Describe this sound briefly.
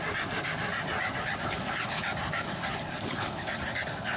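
Two large dogs panting hard while play-fighting, with frequent short clicks and scuffs throughout.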